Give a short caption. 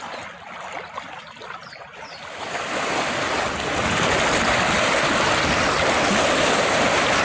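Choppy lake waves lapping and splashing against a rocky shore.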